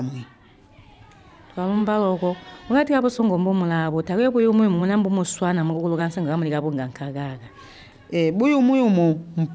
Sikalenge, Binga, Zimbabwe - We are basket weavers in Sikalenge...
Elina Muleya belongs to a group of basket weavers in Sikalenge Ward. Elina tells how the group was formed. She talks about the challenge of getting Ilala leaves for weaving. The palm tree doesn’t grow well in their area. The women have to walk far, in to the neighboring Ward, Simatelele, to find the leaves. Elina describes how the Ilala leaves are cut and prepared for the weaving and about some of the common patterns the women are weaving in to the baskets. It’s a knowledge that mainly the elder women are still having and cultivating. Achievements of the group include that the women are now owning live-stock, chickens and goats; their goal is to have a garden together at the Zambezi (Kariba Lake), grow tomato and vegetable and sell them. A challenge for the group of weavers is the small market in their area, even though they also sell a bit via the Binga Craft Centre.
20 July 2016